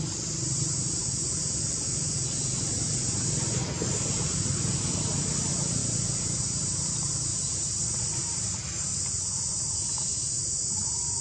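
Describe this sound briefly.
A steady, high-pitched insect drone, broken by a few brief dips.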